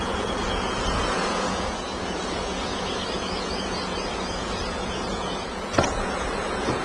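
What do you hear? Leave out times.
Steady buzzing of an opened honeybee colony.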